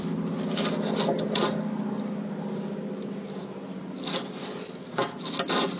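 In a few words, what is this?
concrete mixer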